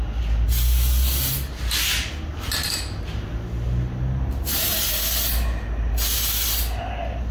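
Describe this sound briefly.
Aerosol spray-paint can spraying in short bursts.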